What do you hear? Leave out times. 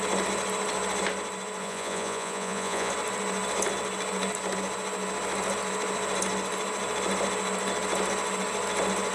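Gear hob on a milling machine's high-speed head cutting teeth into a gear blank.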